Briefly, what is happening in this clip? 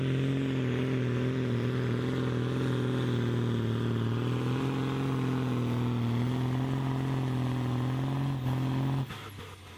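Big John Deere tractor diesel engine running flat out under heavy pulling load, a loud steady drone that holds its pitch with small dips.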